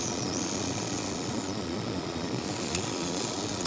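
Steady low background hum with a single faint click about three seconds in.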